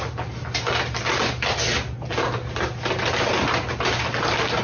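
Brown paper Amazon mailer bag crinkling and rustling as it is handled and opened, a rapid irregular run of crackles.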